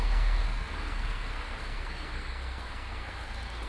Bavariaring, Munich 德國 - Walking the streets in the morning
Morning, walking the streets, Traffic Sound, Voice traffic lights
Munich, Germany, 11 May, 08:27